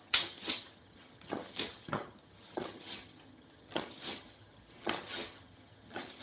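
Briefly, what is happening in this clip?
Soft clay being wedged by hand on a wooden board.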